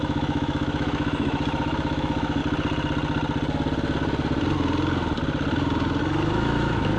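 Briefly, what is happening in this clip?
Motorcycle engine running under way, its pitch rising and falling repeatedly as it is revved and eased off.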